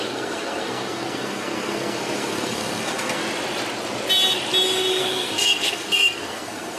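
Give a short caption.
Busy street traffic with small engines and road noise, and short high vehicle horn toots a few times.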